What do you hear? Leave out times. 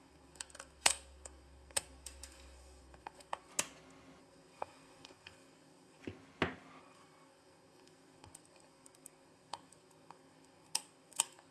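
A surgical scalpel working at an iPhone XS Max's back glass: faint, scattered small clicks and ticks of the blade.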